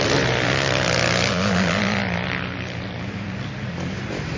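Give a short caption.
Motocross bike engines revving hard, their pitch climbing and falling over and over as the riders work the throttle around the track.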